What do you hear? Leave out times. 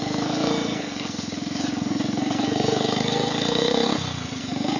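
Engine of a loaded farm three-wheeler truck running steadily as it drives slowly along a dirt path.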